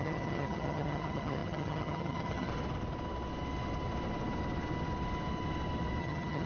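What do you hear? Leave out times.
Helicopter heard from inside its open-door cabin: a steady rotor and engine din with a constant high whine over a deep rumble.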